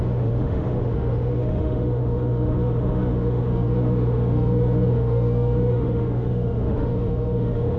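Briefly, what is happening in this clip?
Polaris RZR Pro XP 4 side-by-side's engine running hard while driving over sand dunes, its pitch holding steady with several brief drops and climbs as the throttle eases and comes back on.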